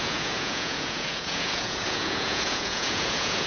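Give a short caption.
Radio-controlled model airplane in flight, heard from its onboard camera: loud, steady rushing of air and motor noise, with a thin high whine that comes and goes.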